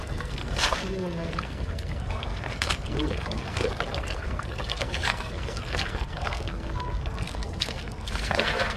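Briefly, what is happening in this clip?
Shallow water splashing and trickling as a woven bamboo basket is worked through it, the water draining through the weave in many small splashes.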